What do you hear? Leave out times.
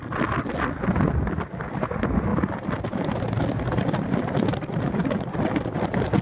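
Loud, gusting wind rumble on the microphone together with road noise, from riding in the open bed of a moving pickup truck.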